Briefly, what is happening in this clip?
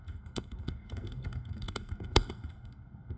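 Computer keyboard typing.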